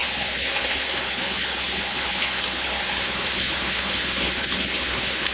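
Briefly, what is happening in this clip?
Kubota tractor engine idling steadily, with a few brief cracks as the tyre presses down on plastic RC cars.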